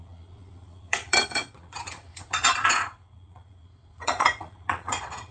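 Steel ladle clinking and scraping against glass bowls as batter is ladled out, in two clusters of quick ringing clinks, the first about a second in and the second near four and a half seconds in. A steady low hum runs underneath.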